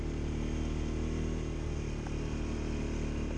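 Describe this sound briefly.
CFMoto CForce 550 ATV's single-cylinder engine running under load on a rough dirt trail.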